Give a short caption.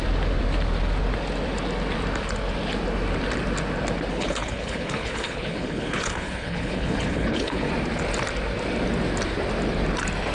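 Bicycle ride over a rough, stony dirt road: wind buffeting the action camera's microphone as a steady low rumble, with scattered sharp rattles and knocks from the bike on the gravel.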